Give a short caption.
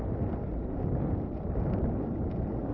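Wind buffeting the microphone of a camera moving along a gravel path.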